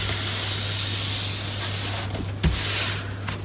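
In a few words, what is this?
plastic film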